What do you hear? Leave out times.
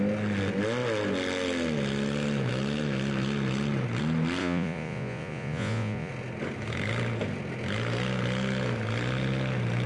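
Several demolition derby compact car engines revving up and down over and over, more than one running at once.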